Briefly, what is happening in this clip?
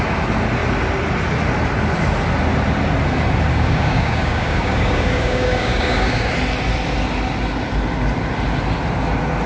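Steady motorway traffic noise, an even rush of passing cars and trucks at a constant level.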